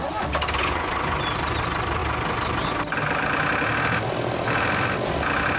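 Tractor engine sound running steadily. About three seconds in, a higher layer joins that comes and goes roughly every half second.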